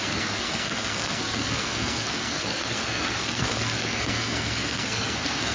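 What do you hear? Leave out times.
Steady rain falling, an even hiss.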